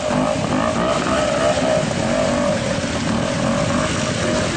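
Pre-65 trials motorcycle engine working up a rocky stream bed, its note wavering as the rider works the throttle, over the rush and splash of the stream.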